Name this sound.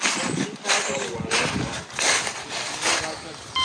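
vehicle warning chime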